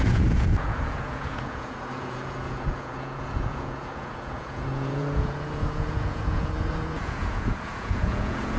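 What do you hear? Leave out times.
Audi R8 V10 plus's 5.2-litre V10 engine running hard on a racetrack.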